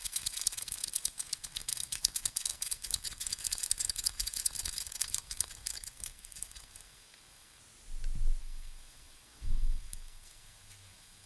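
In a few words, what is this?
scissors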